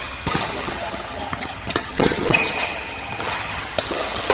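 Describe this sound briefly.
Tennis balls being struck by rackets and bouncing on a hard court during a rally, a string of sharp pops at irregular intervals with a slight echo, inside an indoor tennis dome.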